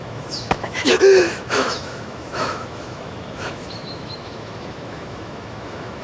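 A man's strained grunt of effort as he heaves a load onto his back, loudest about a second in, after a small click, followed by a few shorter huffing breaths. Brief high bird chirps come in the second half.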